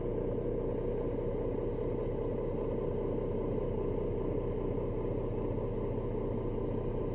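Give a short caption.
Boat engine running steadily, heard underwater: a continuous hum with several steady tones.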